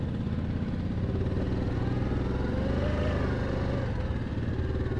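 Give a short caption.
Yamaha Kodiak 700 ATV's single-cylinder engine running under way, its pitch rising and falling with the throttle.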